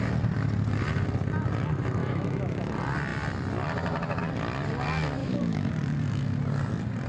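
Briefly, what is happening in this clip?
Several small underbone motocross bikes racing on a dirt track, their engines revving up and down as they pass and pull away, mixed with spectators' voices.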